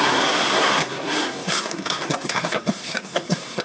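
Dürkopp Adler 580-321 lockstitch buttonhole sewing machine running fast and steady, then stopping about a second in, followed by a string of irregular mechanical clicks and clacks as the machine finishes its cycle.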